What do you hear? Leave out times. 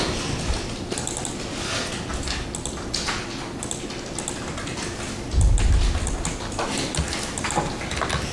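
Typing on a computer keyboard, with scattered irregular keystrokes and pauses between them, mixed with mouse-button clicks.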